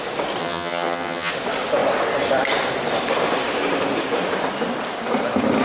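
A man speaking, lecturing through a handheld microphone, with a few short clicks in the room.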